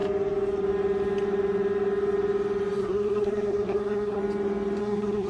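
The M210 trolley line car's table-lift motor running with a steady, even hum as it raises the work table to lift the trolley wire to height.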